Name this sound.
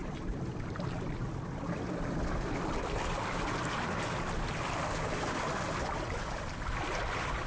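waves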